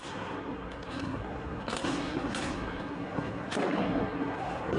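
Rifle drill by a squad of soldiers: five sharp, unevenly spaced cracks of the drill movements over a steady hiss.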